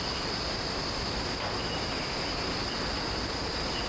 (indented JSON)
{
  "title": "Green House Hostel, 桃米里 - Early morning",
  "date": "2015-04-29 04:28:00",
  "description": "Frogs chirping, Early morning, Crowing sounds\nZoom H2n MS+XY",
  "latitude": "23.94",
  "longitude": "120.92",
  "altitude": "503",
  "timezone": "Asia/Taipei"
}